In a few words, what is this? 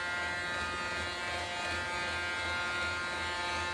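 air horn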